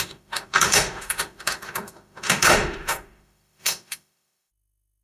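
Light door being shut and locked with a key: a run of latch and handle clicks, the loudest thump as the door shuts about two and a half seconds in, then two quick clicks about a second later.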